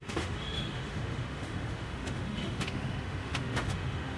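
Street traffic going by, motorbikes and cars giving a steady rumbling hum, with a few light clicks around the middle.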